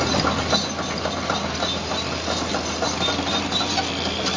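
Sany SY215C crawler excavator's diesel engine running steadily while its steel tracks clank and clatter over gravel as the machine swings and moves.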